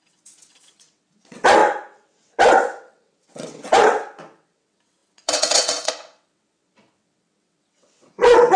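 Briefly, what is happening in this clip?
French mastiff (Dogue de Bordeaux) barking over and over, singly and in quick runs of two or three, demanding more food.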